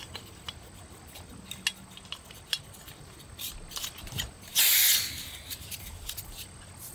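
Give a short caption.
Scattered small clicks and clatters of a Jetboil camp stove's metal and plastic parts being handled as the burner is fitted onto its fuel canister.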